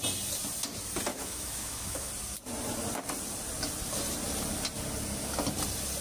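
Steel ladle scraping and knocking against a wok as chicken fried rice is stir-fried and tossed, over the steady hiss of a high-flame gas burner and frying rice. The ladle knocks come irregularly, a few each second or two.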